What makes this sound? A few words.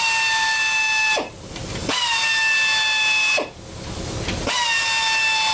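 air tool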